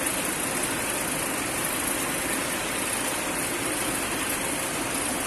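Variable-speed centrifugal pump and its electric drive motor running steadily under test, a constant even noise with a faint steady hum.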